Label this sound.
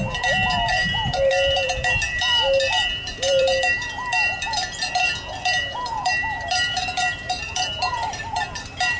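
cowbell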